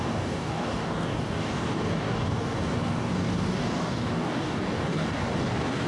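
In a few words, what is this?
ambient noise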